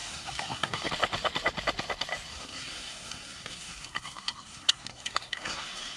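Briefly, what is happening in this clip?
Meat and chopped onion sizzling in a hinged sandwich-toaster pan over a gas camping stove, with a plastic spatula clicking and scraping as the food is stirred.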